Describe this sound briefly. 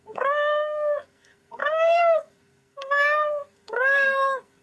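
A person imitating a cat with her voice: about seven drawn-out meows.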